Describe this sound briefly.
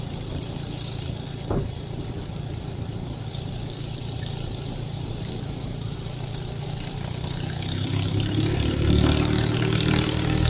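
Minimax 1100R ultralight's engine and propeller running at low idle while taxiing.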